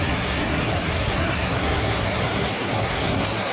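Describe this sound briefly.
Muddy flash-flood water and debris rushing in a steady, continuous wash of noise.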